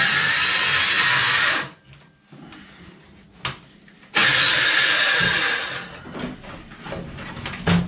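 Cordless circular saw cutting through an old painted cabinet door panel: the saw runs under load, stops about one and a half seconds in, then starts again about halfway through for a shorter cut and winds down. Near the end the cut-off piece knocks as it falls away.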